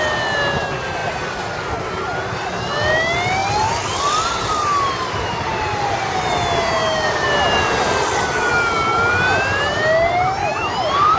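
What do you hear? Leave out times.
Sirens of two fire engines, a Star 266 rescue truck and a Jelcz 422, on an emergency run.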